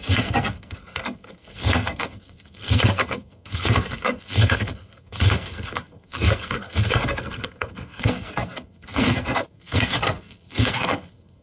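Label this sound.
knife chopping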